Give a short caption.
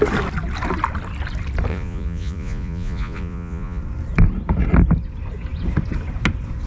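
Kayak paddle strokes swishing and splashing in river water.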